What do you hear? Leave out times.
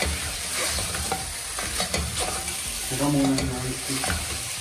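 Beef chunks sizzling as they brown in a hot non-stick pot, stirred continuously with a silicone spatula that scrapes and taps against the pot's base.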